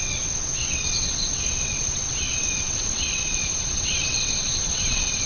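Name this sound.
insects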